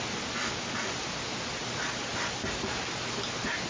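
Felt-tip marker drawing on paper: faint, short scratching strokes of the tip as a curve is traced, a few each second.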